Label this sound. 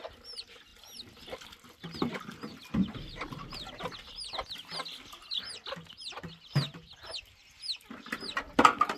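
chicken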